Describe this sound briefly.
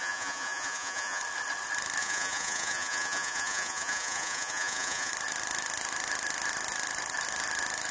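High-voltage spark from a Ford EDIS4 wasted-spark ignition coil pack jumping an open test gap, firing continuously as a steady sound with a faint constant whine.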